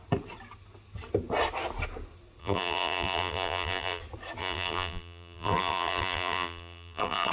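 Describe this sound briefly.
Kitchen knife sawing through a bunch of hair on a wooden chopping board: four bursts of quick rasping strokes.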